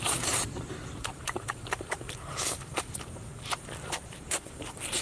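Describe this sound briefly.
Close-miked eating: wet mouth clicks and smacks with a few short sucking sounds as food is eaten from the hands.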